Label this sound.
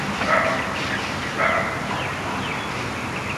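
dog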